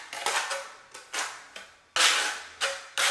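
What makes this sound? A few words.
trowel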